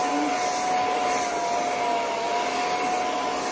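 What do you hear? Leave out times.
Handheld hair dryer running steadily, blowing hot air through thick natural hair, a constant rush of air with a steady whine in it.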